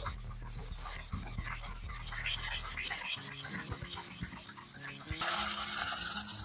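Fine-grit sandpaper (up to 320 grit) rubbing on beech and fir boards in quick back-and-forth strokes, a pulsing scratchy hiss that gets louder near the end.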